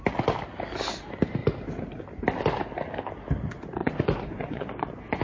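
Fireworks going off in quick, irregular pops and bangs, with a brief hiss about a second in.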